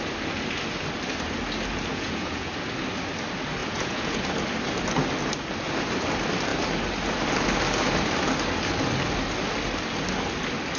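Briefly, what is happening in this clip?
Steady rain falling, with scattered sharp drop hits standing out against the even hiss.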